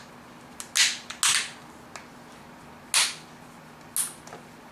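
Clips of a Nexus 5 smartphone's back cover snapping into place as it is pressed on by hand: a series of sharp clicks, the loudest about a second apart, with a softer one near the end.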